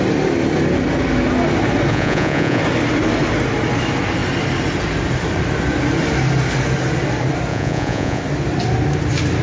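Steady low rumble of vehicle traffic, with a few faint clicks near the end.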